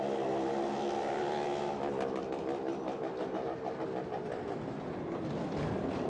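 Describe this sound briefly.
Two small hatchback cars and a motorcycle riding round the vertical wooden wall of a well-of-death pit. Their engines rev hard without a break, the pitch rising and falling as they circle, and the sound is enclosed within the wooden cylinder.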